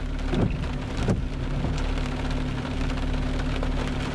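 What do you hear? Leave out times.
Rain on a car's windscreen and roof heard from inside the cabin, over the car's engine and road rumble.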